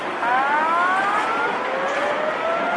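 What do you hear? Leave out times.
A siren wailing.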